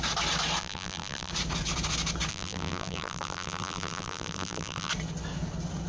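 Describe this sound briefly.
Hand sanding.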